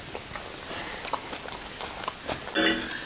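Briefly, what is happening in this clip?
Close-miked eating sounds: chewing and slurping of instant noodles, with scattered short wet clicks and smacks.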